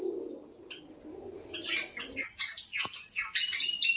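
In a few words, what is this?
Java sparrow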